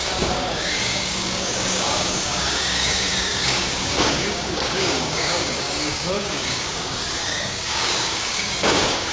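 Electric 1/10-scale 2WD short course RC trucks racing on an indoor track: a steady mix of motor whine and tyre noise echoing in a large hall. A single sharp knock comes near the end.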